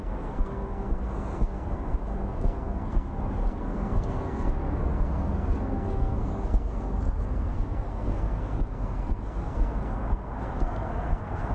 Soundwalk from canteeen at Dąbrowszczaków street, down to Piłsudskiego alley. Pedestrian crossing near city hall. Entrance to Alfa shopping center. Walk through shopping mall. Return the same way.
województwo warmińsko-mazurskie, Polska, European Union, 1 March 2013, 17:36